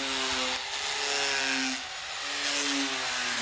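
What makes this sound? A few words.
electric drill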